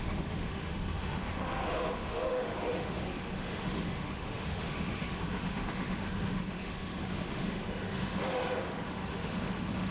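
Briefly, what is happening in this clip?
Two freight trains passing each other at a two-track crossing: a steady rumble and clatter of double-stack intermodal cars' wheels over the rail joints.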